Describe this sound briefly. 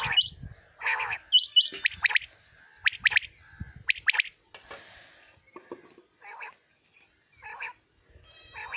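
Caged common quails calling over and over, short sharp calls in quick runs that overlap from more than one bird.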